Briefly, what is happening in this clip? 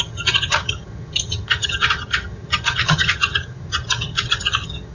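Typing on a computer keyboard: quick runs of key clicks broken by short pauses.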